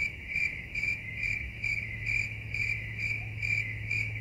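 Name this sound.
cricket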